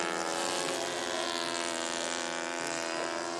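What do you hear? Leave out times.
Engines of two or more radio-controlled model combat planes buzzing overhead, their pitch sweeping up and down as they dive, climb and pass, with louder swells as a plane comes close.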